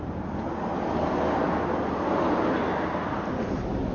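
A car passing on the road: tyre and engine noise swells about a second in, peaks around the middle, then fades over steady street traffic noise.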